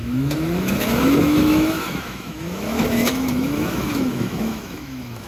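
A lifted Jeep Gladiator's engine revving in surges as the truck climbs a rock ledge on 43-inch tires. The pitch rises for about two seconds and drops back, rises again around the middle and falls, and starts climbing once more at the very end.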